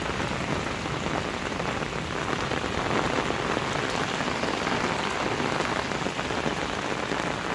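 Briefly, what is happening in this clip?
Heavy cloudburst rain pouring onto a flooded street, a steady dense hiss of drops splashing into standing water.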